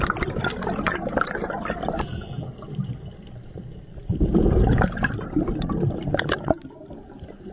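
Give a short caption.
Scuba regulator exhaust bubbles gurgling and rushing past an underwater camera in three bursts.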